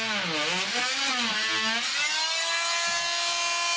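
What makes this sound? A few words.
power saw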